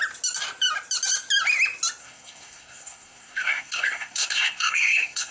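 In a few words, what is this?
parrot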